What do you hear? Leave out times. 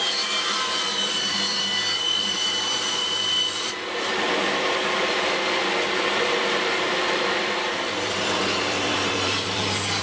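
DeWalt table saw running and cutting sheet stock, acrylic and a wooden board, with a dust extractor drawing through the overhead blade guard.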